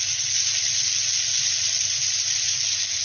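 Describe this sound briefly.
Mini rotary tumbler running a wet wash: brass cartridge cases churn in water with detergent and citric acid inside the turning drum, a steady hiss-like rush over the motor's low hum.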